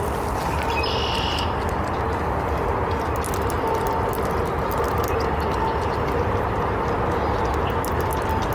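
Raccoons foraging for and eating sunflower seeds on the ground: scattered small clicks and crunches over a steady background hiss, with a short high-pitched tone about a second in.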